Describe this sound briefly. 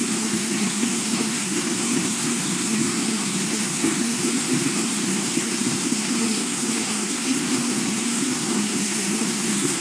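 Steady rushing of river water pouring over a low waterfall and through the rapids below it, an even, unbroken noise with no change.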